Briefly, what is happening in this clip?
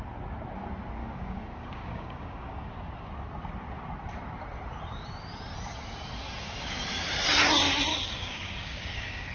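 Kyosho GT2-E electric RC car driven around on asphalt, its motor whining up and down in pitch as it speeds up and slows.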